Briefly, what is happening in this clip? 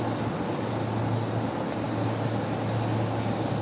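Steady outdoor ambience on a railway station platform: an even low hum under a wash of background noise.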